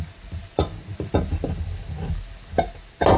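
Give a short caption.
Clinks and knocks of a two-stroke snowmobile engine's crankcase halves as the upper half is set onto the lower half and pressed down by hand.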